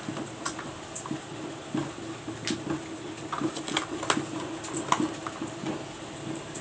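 Metal spoon scraping and tapping against a stone mortar, in irregular light scrapes with a few sharper clicks, over a faint steady hum.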